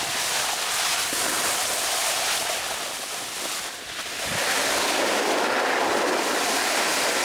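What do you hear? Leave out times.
A snowboard sliding and scraping over snow, a rushing hiss that swells and fades.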